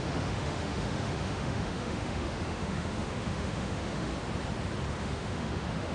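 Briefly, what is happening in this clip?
Steady roar of Niagara's Horseshoe Falls and the rapids rushing to its brink: an unbroken wall of rushing water at an even level.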